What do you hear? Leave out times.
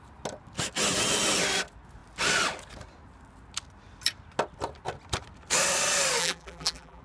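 Cordless drill driving tek-head screws through a metal tile-foot bracket into the roof truss. First comes a string of quick short bursts.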